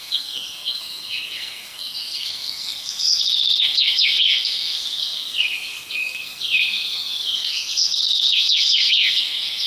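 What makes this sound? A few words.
bird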